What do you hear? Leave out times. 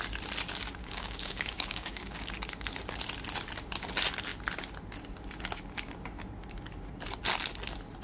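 Hands crinkling and opening a small clear plastic bag holding a miniature figurine.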